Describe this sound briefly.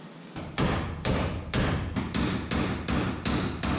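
A hammer repeatedly striking the steel front suspension parts beside the brake drum of a 1965 Chevy C10 pickup.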